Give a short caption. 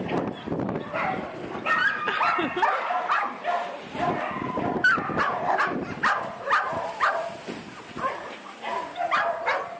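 Dogs barking and yipping during play, in many short calls one after another.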